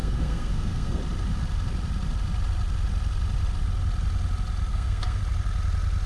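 Motorcycle riding along at a steady pace: engine running under heavy wind rumble on the onboard microphone. The sound cuts off abruptly near the end.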